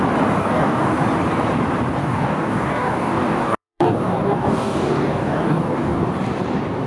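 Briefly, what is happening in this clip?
Busy city street ambience: steady traffic noise mixed with the chatter of passing pedestrians.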